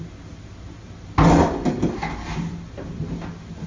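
A cat pawing at a door's mail slot: a sudden loud clatter of the slot and its plastic inner cover about one and a half seconds in, then a second of lighter rattling, and another sharp clatter at the very end.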